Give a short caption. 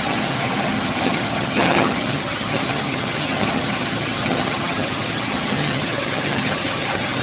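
Several electric fans running at once: a steady motor hum under a constant rush of air from the spinning blades.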